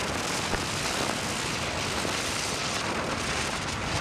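Rubro Spinning Blitz ground spinner firework spinning on the ground, giving a steady hiss of spraying sparks. A few sharp crackles come near the end.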